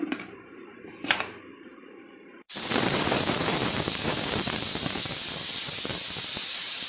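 Pressure cooker whistle: steam jets out under the weight valve in a loud, steady hiss for about five seconds, starting suddenly about three seconds in. This is the first whistle, the sign that the cooker has come up to pressure. A few light clicks come before it.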